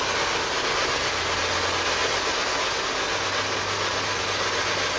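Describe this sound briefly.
Steady static hiss from a PSB-7 spirit box left running, with a faint low hum underneath.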